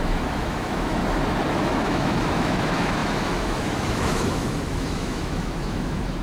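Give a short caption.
Sea surf washing in.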